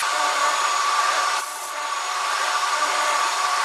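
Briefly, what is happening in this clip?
A CNC bevel gear machine cutting the teeth of a spiral bevel gear: a steady, high-pitched scraping whine made of many held tones.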